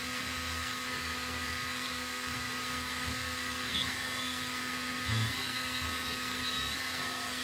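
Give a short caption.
EleksMaker A3 laser engraver with a T2 laser module running a raster engrave: a steady hum and whine from the machine, with a rapidly changing low buzz from the stepper motors as the head shuttles back and forth. A few brief low knocks stand out.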